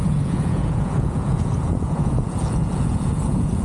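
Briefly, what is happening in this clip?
Steady low rumble of a moving car heard from a camera mounted on its roof: wind buffeting the microphone together with tyre and road noise.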